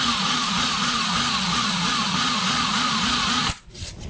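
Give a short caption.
Electric drill running steadily, spinning a motorcycle engine valve against hand-held sandpaper to scour carbon off it.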